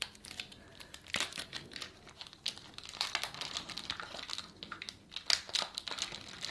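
Foil trading-card pack wrapper crinkling and tearing in short, irregular crackles as it is peeled open by hand along a firmly glued seal.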